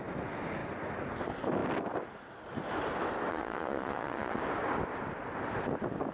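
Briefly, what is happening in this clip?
Wind rushing over a bicycle-mounted camera's microphone while riding in traffic, mixed with road and engine noise from vehicles alongside.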